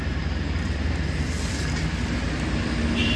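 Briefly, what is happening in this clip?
Steady low rumble of city traffic.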